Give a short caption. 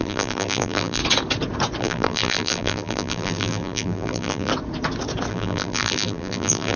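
Close-up eating sounds: fingers squishing and mixing rice with curry gravy on a platter, with wet chewing and lip-smacking, a dense run of irregular small clicks and smacks.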